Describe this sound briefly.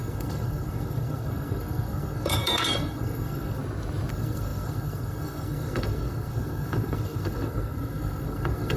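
Wooden spoon stirring soup in a pot, with faint liquid sloshing and light clicks over a steady low hum.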